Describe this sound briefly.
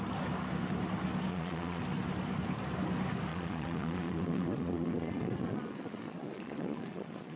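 Motorboat engine running under way with a steady drone.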